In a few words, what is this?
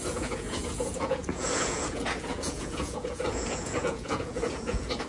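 dog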